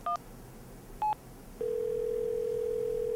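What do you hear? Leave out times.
Phone keypad tones.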